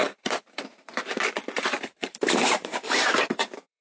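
Cardboard knife packaging being handled and opened: a run of short scrapes and rustles of cardboard, with a longer sliding scrape about two and a half seconds in.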